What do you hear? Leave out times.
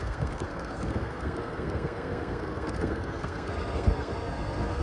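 Steady wind rush over the microphone, with low rolling road noise from riding a bicycle along asphalt.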